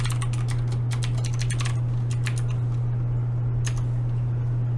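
Computer keyboard typing: a quick run of keystrokes through the first two seconds, a few more after that, then a single keystroke near four seconds. A steady low hum runs underneath.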